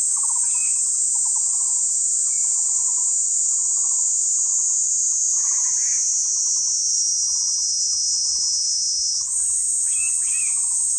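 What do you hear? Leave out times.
Steady high-pitched insect chorus, like crickets or cicadas, throughout.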